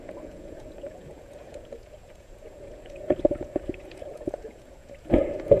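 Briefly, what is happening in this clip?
Muffled underwater water noise as a camera moves through the sea, with water gurgling and scattered sharp clicks.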